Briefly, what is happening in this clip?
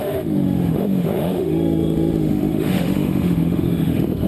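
Motocross bike engine heard on board at racing speed, revving up and dropping back over and over as the rider accelerates and shifts through the gears.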